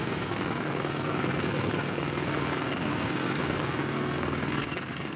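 Pneumatic breaker (jackhammer) hammering steadily in rapid strokes, chipping off the slurry-contaminated top layer of concrete from a cast diaphragm-wall pile. It eases off a little near the end.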